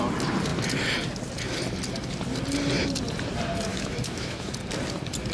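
Footsteps and light clicks on a hard concrete floor, irregular and fairly quiet, with faint voices in the background.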